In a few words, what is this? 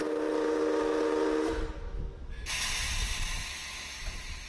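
steam locomotive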